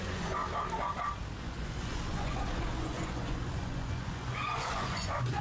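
Low, steady rumble of a motor vehicle engine running in the background, growing louder near the end.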